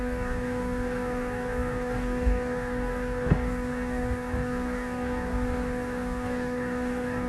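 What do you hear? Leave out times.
Steady electrical hum made of several fixed pitched tones.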